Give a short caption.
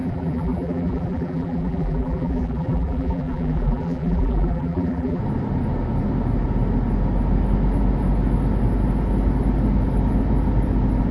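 Car driving, heard from inside the cabin: steady engine and tyre rumble.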